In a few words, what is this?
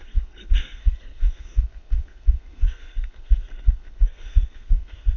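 footsteps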